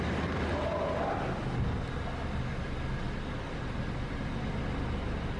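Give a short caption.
Steady low hum and hiss inside the cabin of a 2015 Honda Vezel with its ignition on and dashboard lit.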